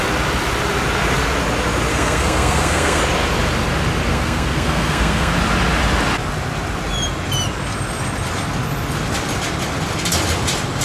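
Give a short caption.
Road traffic dominated by a Mitsubishi Fuso dump truck's diesel engine pulling across and past.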